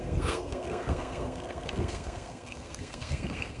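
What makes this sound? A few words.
wind noise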